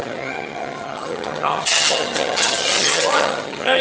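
Steel practice swords clashing in a fencing exchange: a quick run of sharp metallic clinks from about two seconds in, lasting about a second and a half, with voices calling out around them.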